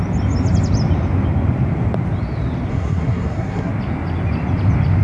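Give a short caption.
Jet airliner's engines rumbling and fading steadily as the aircraft moves away, with faint bird chirps over it.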